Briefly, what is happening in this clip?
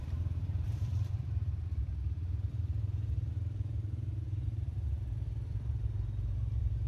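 A steady low motor rumble.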